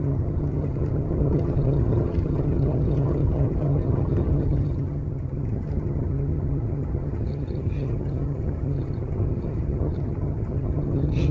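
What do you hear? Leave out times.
A vehicle driving along a road.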